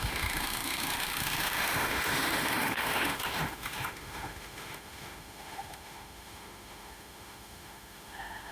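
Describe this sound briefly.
Road bicycle passing close by on a climb.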